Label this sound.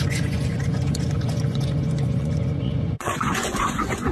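dog licking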